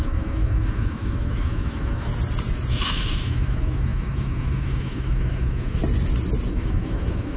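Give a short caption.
Steady, high-pitched chorus of summer insects, unbroken throughout, over a low rumble.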